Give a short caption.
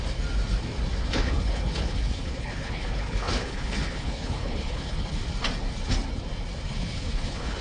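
TasRail freight train's container wagons rolling past.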